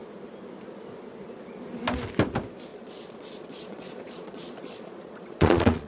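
Honeybees humming steadily from a colony in an open hive, with a short run of knocks about two seconds in and a louder clatter near the end.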